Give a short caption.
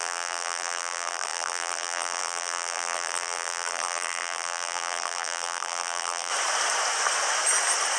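Rocky mountain headwater stream rushing over stones, a steady rush of water.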